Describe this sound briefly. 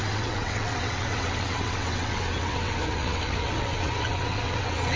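Bulldozer's diesel engine running steadily under load with a deep, even drone.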